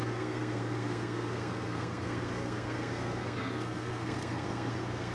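Inside the cabin of a rear-engined Skoda at steady motorway speed: the engine's even low drone with tyre hiss on the wet road.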